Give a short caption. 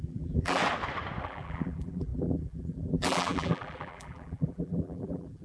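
Three 9mm pistol shots from a SCCY CPX-2.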